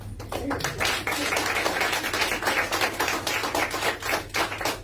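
A small audience applauding, many hands clapping at once, thickest through the middle and thinning near the end.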